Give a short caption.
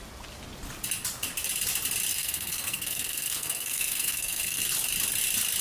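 Bicycle drivetrain turned by hand on a work stand: the chain running over the chainrings and cassette, with the rear hub's freewheel ratcheting in a fast, steady buzz. It runs in two long spells.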